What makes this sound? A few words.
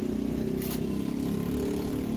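electric motor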